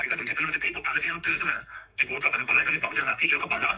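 Speech only: a voice talking steadily, with a short pause about halfway through.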